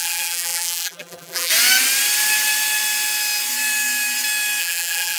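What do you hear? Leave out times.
Makita plunge router cutting into wood: a steady high whine with the hiss of the bit chewing through the timber. It comes in six separate runs, each rising in pitch as it starts and dropping as it stops, with short gaps and a few sharp clicks between them.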